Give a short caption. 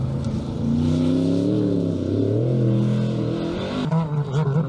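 Desert off-road race vehicles, trophy truck and UTVs, running hard past the camera in several cut-together shots: engine pitch climbing and dropping with throttle and gear changes.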